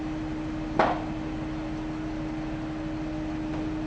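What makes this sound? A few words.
machine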